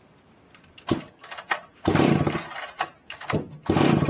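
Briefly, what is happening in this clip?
Two-stroke Husqvarna chainsaw being pull-started over and over.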